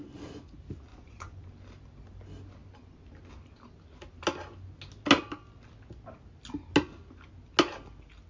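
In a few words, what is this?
chewing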